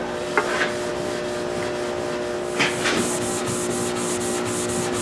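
Steel wool pad loaded with paste wax rubbed back and forth over the finished surface of a mahogany table leaf: a faint scratchy rubbing that settles into quick, even strokes, about four a second, from about halfway through. This is the rubbing-out of the final finish, knocking down nits.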